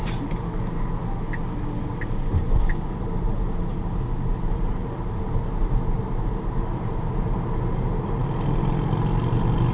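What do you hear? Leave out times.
Road and tyre rumble heard inside the cabin of a moving Tesla electric car, a steady low noise with no engine note.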